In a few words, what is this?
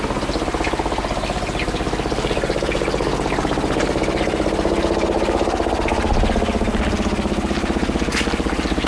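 trickling water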